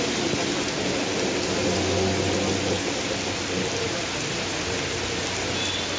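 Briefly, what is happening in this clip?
Steady rain falling on a wet paved street and trees.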